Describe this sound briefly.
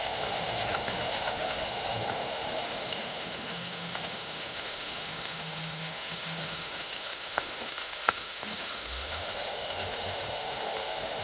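Baby octopus sizzling steadily on a hot flat stone over a wood fire while a wooden spatula stirs and turns them, with a few sharp clicks scattered through.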